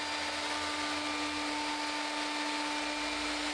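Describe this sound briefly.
Robot-mounted high-speed milling spindle on an ABB IRB 4400 running steadily, a constant tone with a rushing cutting noise as it routes slots in curved wooden panels.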